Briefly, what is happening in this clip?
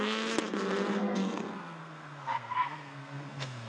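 Rally cars being driven hard through corners on a circuit: engines revving up and down through gear changes, with tyres squealing as they slide.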